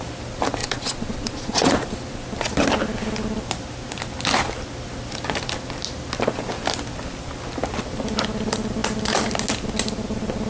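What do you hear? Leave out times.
Packaging being opened by hand on a mailed package.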